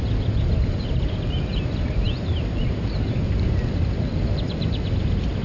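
Steady wind noise on the microphone in open grass, with faint bird chirps about one and a half seconds in and a quick run of high notes near the end.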